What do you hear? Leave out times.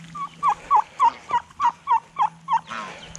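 Domestic geese honking.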